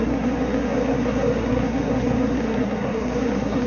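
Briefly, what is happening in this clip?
Engine of a Norwood LumberMate LM29 portable bandsaw mill running steadily at cutting speed while the band blade saws along a beetle-kill pine cant.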